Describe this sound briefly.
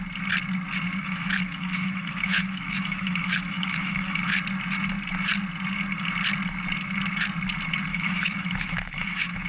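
Single-speed bicycle rolling along a trail, heard from its own frame.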